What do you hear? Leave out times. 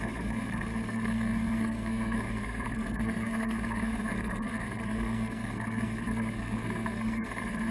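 Piper Navajo's twin piston engines and propellers droning steadily in cruise, heard inside the cockpit.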